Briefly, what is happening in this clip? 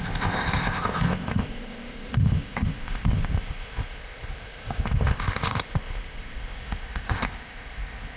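Scattered knocks, bumps and rustles of someone moving around and climbing into the cab of a compact track loader, over a steady low hum.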